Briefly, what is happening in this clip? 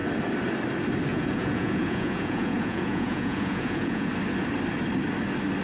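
Kubota DC70 combine harvester running steadily, a continuous loud machine drone with a constant low hum.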